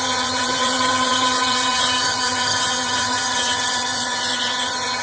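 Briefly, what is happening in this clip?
Electric angle grinder running under load, grinding down weld built up on a truck gear's repaired teeth.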